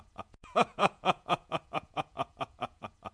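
A person laughing in a steady rhythm of short 'ha's, about four a second. The laugh breaks off about half a second in, starts again and stops just before the end.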